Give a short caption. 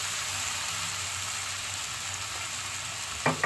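Khoya sizzling as it drops into hot desi ghee in a non-stick pan.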